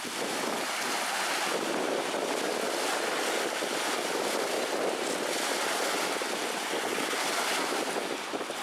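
Small waves washing onto a lakeshore, with wind buffeting the microphone: a steady rushing noise.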